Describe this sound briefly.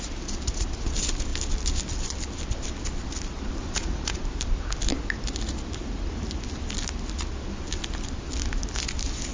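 Hand sounds close to the microphone: palms and fingers rubbing and pressing together, a soft rustle with many fine crackling clicks.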